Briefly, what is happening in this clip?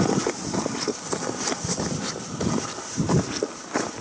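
Footsteps of a person walking over sandy, gravelly ground and grass: irregular crunching steps.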